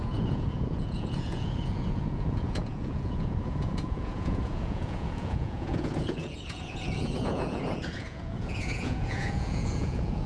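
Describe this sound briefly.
Go-kart driven at speed, heard from onboard.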